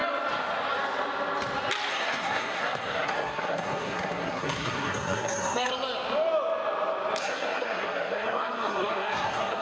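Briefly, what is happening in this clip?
Basketball bouncing and being dribbled on a hardwood gym floor, with sneakers squeaking as players run and cut, through a busy stretch of play.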